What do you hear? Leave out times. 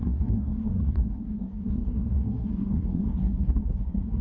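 Wind buffeting the microphone of a camera riding along on a moving road bicycle, mixed with tyre and road noise: a steady, loud low rumble, with a few faint clicks from the bike.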